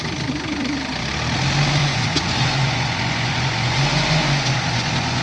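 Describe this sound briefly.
Bobcat B900 backhoe loader's diesel engine running, its revs rising and falling several times as the machine works its way onto and along the railway track.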